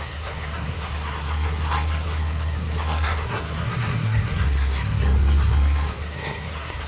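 Golden retriever panting, with a low rumble that swells to its loudest a little past the middle.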